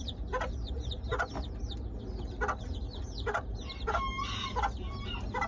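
Chicks peeping over and over in short falling chirps, with a hen's short clucks about once a second, and one longer, drawn-out chicken call about four seconds in.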